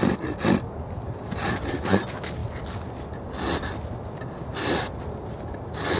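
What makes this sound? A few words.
knife scraping wood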